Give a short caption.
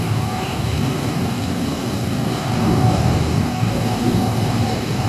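Three-layer cast stretch film extrusion line running: a steady mechanical hum of extruder drive motors and fans, with a few faint constant whines above it.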